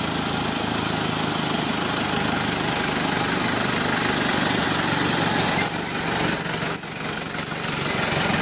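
A steady engine idling, with a few irregular louder bumps for a couple of seconds near the end.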